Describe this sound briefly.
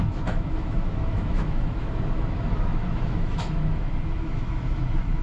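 CAF Urbos 100 tram slowing into a stop.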